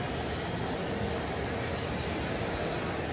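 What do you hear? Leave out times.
Steady machinery rumble and exhibition-hall noise with a faint constant hum on top, even in level, with no distinct events.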